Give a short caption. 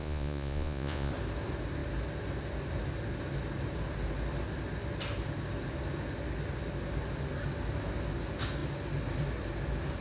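Steady rushing of a commercial kitchen's ventilation, loud and unchanging.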